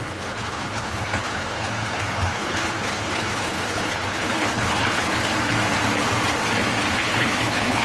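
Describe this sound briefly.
OO gauge model train running on the layout's track.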